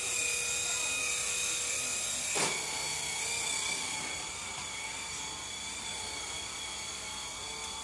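Swivel Sweeper cordless floor sweeper running, its motor and spinning brushes giving a steady high whine as it is pushed over a hardwood floor. A single knock comes about two and a half seconds in.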